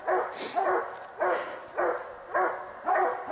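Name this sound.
dog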